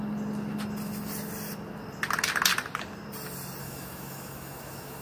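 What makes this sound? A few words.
spray paint can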